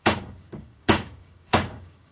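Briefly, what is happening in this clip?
Light taps of a soft-sided mallet on a wooden dowel punch, driving a Truglo tritium rear sight sideways into the dovetail of a Glock 43 slide.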